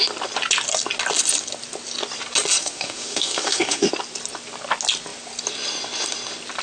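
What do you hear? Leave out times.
Close-miked eating of sauce-covered chicken wings: chewing, biting meat off the bone, sucking the bone and lip smacks, with many sharp wet clicks throughout.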